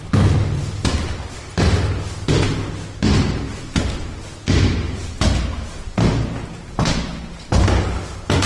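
Footsteps climbing stone stairs: hard shoe soles striking the steps at a steady walking pace, about three steps every two seconds, each with a short echo.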